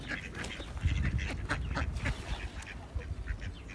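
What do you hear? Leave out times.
Mallard ducks quacking in runs of short calls.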